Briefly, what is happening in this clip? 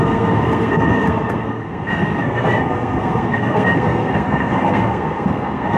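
Running noise inside a JR East E233-5000 series electric train at speed: a steady rumble of wheels on rail with a few faint steady whining tones.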